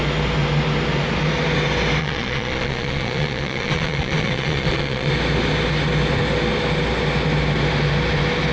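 Creality CR-10 Mini 3D printer running a print: a steady whir from its hot-end and part-cooling fans over a low, even hum. It cuts off abruptly near the end.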